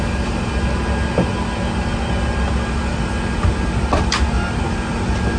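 Steady hum and low rumble of an Airbus A380's cabin at the gate, with two sharp clicks in quick succession about two-thirds of the way through.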